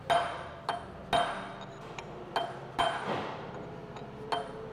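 Hammer blows on a steel chisel driving a bearing lock nut tight on a pump shaft, compressing the bearings' inner races. About eight sharp metal-on-metal strikes, each ringing briefly, in a loose rhythm with a pause of about a second and a half just after the middle.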